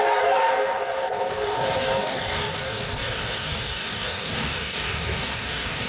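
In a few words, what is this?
steam locomotive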